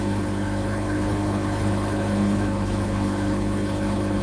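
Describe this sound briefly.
A small fishing boat's motor running steadily under way, a constant even drone.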